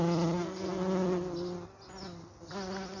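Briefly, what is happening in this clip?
Bumblebee buzzing in flight.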